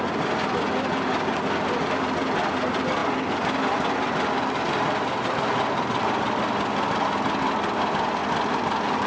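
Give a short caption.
Vintage tractor engines running steadily as the tractors drive past one after another, among them an old two-cylinder John Deere passing close by.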